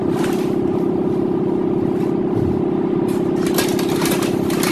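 Steady low mechanical hum, unchanging throughout, with light paper rustling and small clicks starting a little past halfway as napkins and items are handled on the table.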